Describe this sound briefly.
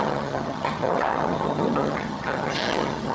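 Pool balls knocking, a string of sharp clacks.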